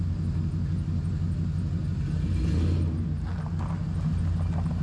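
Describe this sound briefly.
Vehicle engine running at a steady speed, a deep continuous drone.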